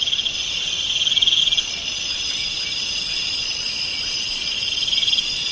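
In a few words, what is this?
insects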